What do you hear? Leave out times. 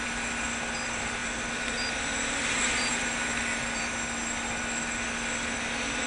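A 550-size quadcopter with 900 kV motors and E-props flying.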